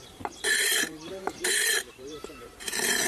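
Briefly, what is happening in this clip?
A blade being sharpened on a wet stone.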